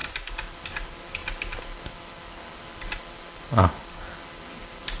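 Computer keyboard keys being typed: scattered single keystrokes with gaps between them, and one short vocal sound a little before four seconds in.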